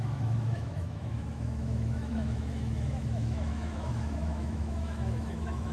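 Busy pedestrian shopping street: passers-by talking over a steady low rumble, with a faint hum joining about a second in.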